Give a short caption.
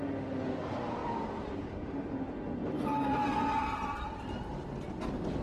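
A large car pulling in with a steady engine rumble.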